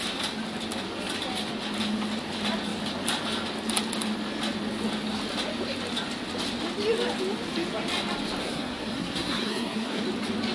berlin, maybachufer: supermarkt - the city, the country & me: last day in the life of a supermarket
shopping in a supermarket (soundwalk)
the city, the country & me: january 7, 2012
Berlin, Germany